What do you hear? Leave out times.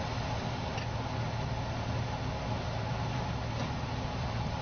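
Steady hum of a portable fan running, with a few light clicks and taps from sheet metal being handled.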